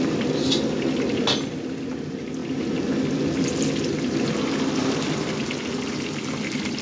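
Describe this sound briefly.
Gas wok burner running steadily under a hot wok while the wok is cleaned, with water hissing and sizzling in the pan.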